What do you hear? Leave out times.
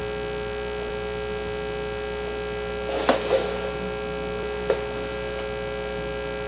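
Residual hum and hiss of a phono preamp and power amplifier, played through loudspeakers with the volume turned up and no record playing.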